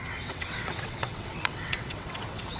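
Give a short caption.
Sharp, irregular clicks and knocks of a chipping bit being pushed and turned into the SDS chuck of an electric rotary hammer drill.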